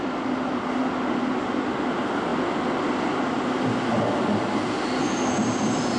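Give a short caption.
Keihan 2600-series electric train pulling into an underground station platform and slowing.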